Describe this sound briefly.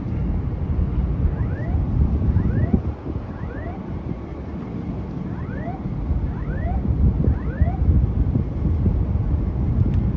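Wind buffeting the microphone, a steady low rumble.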